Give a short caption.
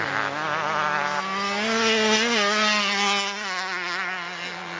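Motocross bikes racing on the track, their engines rising and falling in pitch as the riders work the throttle.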